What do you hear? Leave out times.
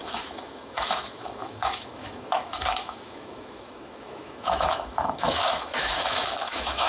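Wooden spatula stirring sugar-coated peanuts in an aluminium pot, the nuts scraping and clicking against the metal as the sugar crystallises into a dry, sandy coating.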